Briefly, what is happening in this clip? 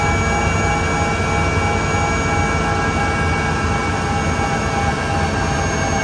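Leonardo AW169 twin-turboshaft helicopter running steadily, heard from inside the cabin: a constant low rumble with several steady high whines on top.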